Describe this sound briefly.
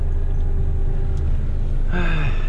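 Heavy rigid truck's diesel engine running on the road, heard from inside the cab as a steady low rumble with light rattles and clicks.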